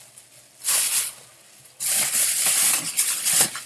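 Plastic shopping bag crinkling as it is handled, in two bursts: a short one about a second in and a longer one from about two seconds in.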